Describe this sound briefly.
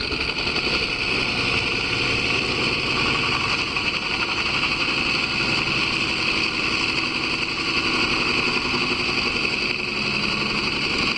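Bandit Beast 3680 horizontal grinder running steadily under load as it chips logs into wood chips.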